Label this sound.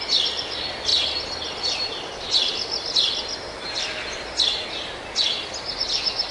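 hummingbird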